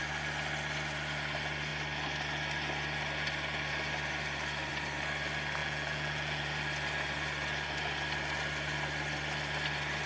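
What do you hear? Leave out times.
Farm tractor engine running steadily under load while it pulls a rotary tiller bed-former through the soil, a constant low drone.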